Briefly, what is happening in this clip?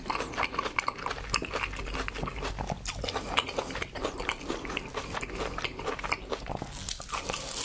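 Close-up crunching and chewing of raw green succulent-like plant pieces: crisp bites and wet chewing clicks throughout.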